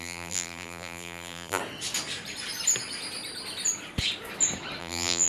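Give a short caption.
Small aviary birds chirping and calling in quick, high notes.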